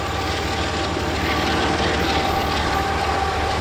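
Union Pacific diesel-electric locomotives on the rear of a loaded coal train, running under power. Their engines make a loud, even drone with a steady whine over it.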